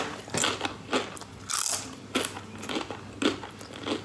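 Crunching and chewing of a crispy home-fried potato chip: a series of irregular crisp crunches, the loudest about two seconds in.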